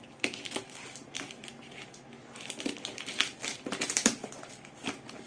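Brown plastic packing tape on a cardboard box crinkling and crackling as it is cut and pulled away by hand: a few sharp crackles early, then a busier run of crinkling from about two seconds in.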